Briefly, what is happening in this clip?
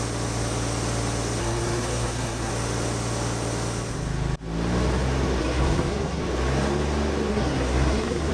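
1949 Rover P3's inlet-over-exhaust petrol engine starting up for the first time in about 28 years.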